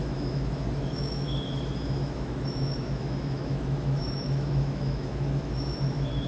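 Steady low hum with faint, short, high-pitched chirps repeating about once a second, and a couple of slightly lower, longer peeps.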